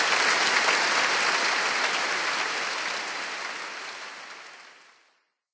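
Audience applauding, the clapping fading out over the last couple of seconds and ending in silence about five seconds in.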